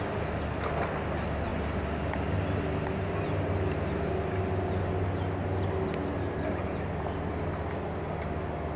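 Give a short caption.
Steady low hum of an idling diesel engine, with a few faint clicks and knocks.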